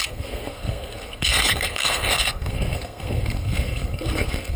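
Leaves and branches rustling and scraping against the camera in a loud burst lasting about a second, starting a little over a second in, followed by softer low thumps of movement and handling.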